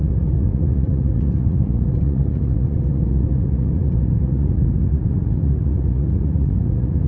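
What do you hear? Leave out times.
Steady low rumble of an Airbus A321-200 airliner heard from inside the passenger cabin: engine and airflow noise with a faint steady hum over it.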